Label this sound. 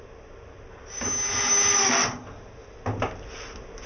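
cordless drill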